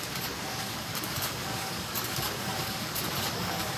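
Production printer running at full printing speed: a steady mechanical running noise with light ticks recurring as printed sheets feed out onto the output stack.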